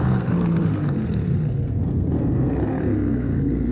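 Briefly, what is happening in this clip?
A procession of V-twin cruiser and touring motorcycles rolling past one after another, engines rumbling loudly.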